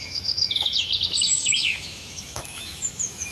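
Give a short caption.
Wild songbirds singing.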